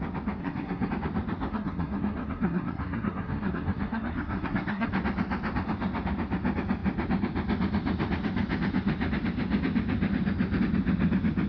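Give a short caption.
A steam train running: a steady, dense mechanical noise that grows gradually louder.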